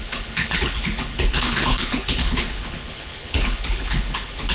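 Typing on a computer keyboard: light keystrokes in irregular clusters.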